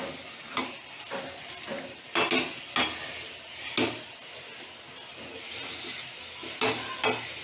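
Metal spatula scraping and knocking against a metal kadai while thick rava kichadi is stirred and patted flat: a scatter of irregular clinks and scrapes, the loudest a little after two seconds in and again about six and a half seconds in.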